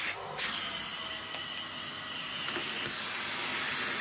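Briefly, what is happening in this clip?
Dyson DC15 ball upright vacuum running with a steady hissing whine.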